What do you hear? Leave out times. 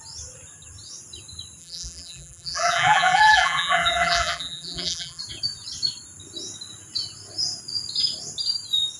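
Small wild birds chirping rapidly: many short, high, downward-sliding notes, busiest in two spells.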